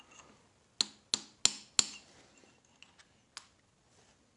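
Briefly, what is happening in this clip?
Quick bursts of sharp hammer taps on steel, a few blows at a time with short pauses, as a hammer drives a 32 mm socket and a chisel to seat a speedy sleeve and front crankshaft seal on an engine's crank nose.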